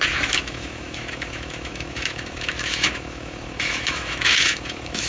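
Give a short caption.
Thin pages of a Bible being turned and leafed through: several soft paper rustles in clusters.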